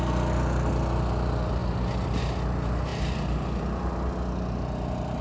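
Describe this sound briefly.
Husqvarna 2 HP spray engine running steadily while driving an HTP sprayer pump that sends a high-pressure water jet well up into the air.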